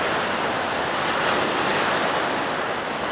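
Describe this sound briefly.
Small Gulf surf breaking and washing up a sandy beach, a steady wash that swells and eases with each wave.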